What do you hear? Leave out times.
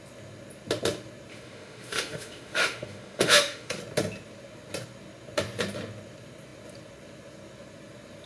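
Kitchen knife cutting a red onion.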